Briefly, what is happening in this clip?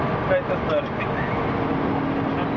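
Bus engine and road noise heard from inside the cab while driving at a steady pace, with a low hum that comes and goes.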